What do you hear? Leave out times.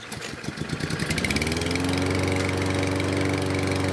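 Cold start of a 2011 Ariens XT-7 self-propelled walk-behind lawn mower, a pull-start engine with no primer: after a sharp click.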